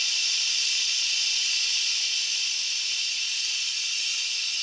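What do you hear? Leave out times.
Instant Pot electric pressure cooker venting steam through its pressure-release valve, releasing the pressure after the cooking cycle.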